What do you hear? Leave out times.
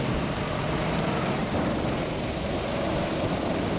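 Honda GX200 single-cylinder kart engine running steadily as the kart drives.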